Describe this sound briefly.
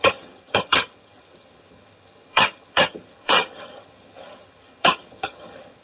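A spoon knocking against a small glass container as guacamole is scooped and pressed into it: about a dozen sharp clinks and taps at irregular intervals, with quiet between them.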